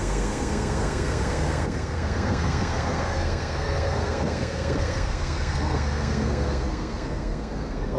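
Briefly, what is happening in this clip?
Ski-Doo Skandic 900 ACE snowmobile's three-cylinder four-stroke engine running under way, its pitch rising and falling with the throttle.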